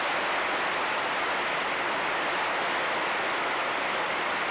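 Large audience applauding in a steady wash of clapping.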